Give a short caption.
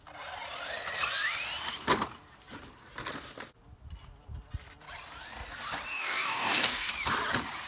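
Electric motor of a Traxxas Slash RC truck whining up and down in pitch as it speeds up and slows. It runs in two stretches.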